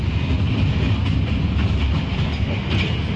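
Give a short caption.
Small amusement-park tourist train running steadily along its track, heard from aboard an open carriage as a continuous rumble of the running gear.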